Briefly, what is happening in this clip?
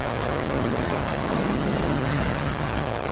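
Steady rush of white water from a rocky mountain stream cascading over boulders.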